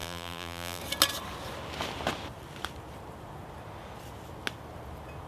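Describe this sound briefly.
Close hand-handling noise.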